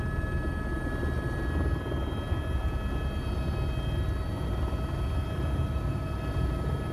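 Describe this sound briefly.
Helicopter rotor and turbine engine heard from inside the cabin: a loud, steady low rumble with a constant high turbine whine over it, as the helicopter comes in low over the airfield to land.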